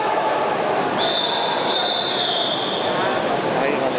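A high, steady whistle blown for about two seconds, starting about a second in, over background voices in a large hall.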